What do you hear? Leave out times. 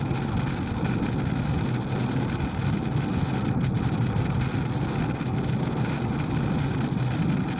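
Steady rumble of wind on the microphone mixed with road noise while riding along a road, with no sharp events.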